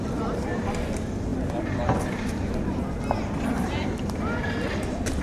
Grajski trg, Maribor, Slovenia - corners for one minute
one minute for this corner - grajski trg, hotel orel, entrance on the left side